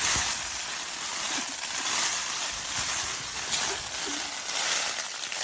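Heavy rain pouring down onto a flooded street: a steady, dense hiss of water that swells and eases a little.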